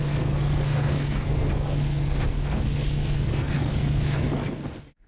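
Outboard motor of an inflatable boat running steadily under way, with wind buffeting the microphone and water slapping against the hull. The sound cuts off abruptly near the end.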